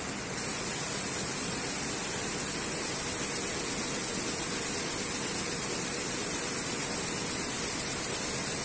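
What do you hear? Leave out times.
Tsudakoma weaving loom running at full speed: a loud, steady mechanical noise with a strong high hiss.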